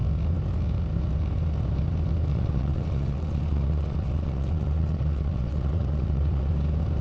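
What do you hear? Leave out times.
Tractor engine running steadily with a low, even rumble while plowing snow, heard close up from the tractor itself.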